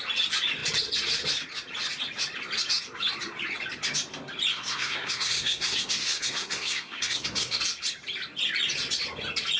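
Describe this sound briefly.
A flock of budgerigars chattering and warbling without pause, a dense mix of rapid chirps and squawks.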